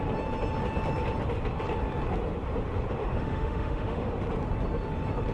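Passenger train coach running at speed, heard from its open doorway: a loud, steady rumble of wheels on the rails and rushing air. A thin, high whine comes and goes over it.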